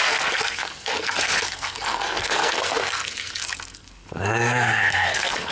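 Shallow muddy water splashing and trickling through a plastic colander as a toy truck is lifted and swished in it. About four seconds in, a person makes a short low vocal sound lasting about a second.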